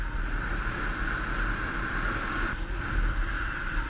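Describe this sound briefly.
Wind rushing over the microphone of a camera on a moving motorbike, with the engine's low rumble underneath.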